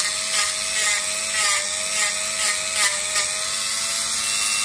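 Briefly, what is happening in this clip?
A Dremel rotary tool with a sanding drum runs at a steady whine, grinding down a dog's toenails. The drum is tapped against the nail over and over, giving many brief grinding scrapes over the motor's tone.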